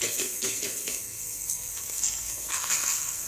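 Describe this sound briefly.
Paratha cooking on a hot tawa.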